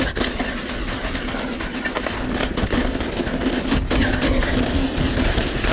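Mountain bike rolling along a dirt trail: tyre rumble and wind on the microphone, with the bike clattering sharply over bumps a few times.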